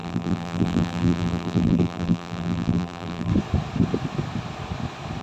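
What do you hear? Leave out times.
Irregular rustling and soft bumps close to the microphone.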